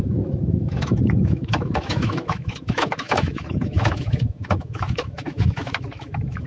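Water splashing and rustling among water hyacinth: a dense run of irregular sharp splashes and crackles that starts about half a second in.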